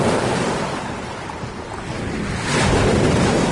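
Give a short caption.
Sea surf.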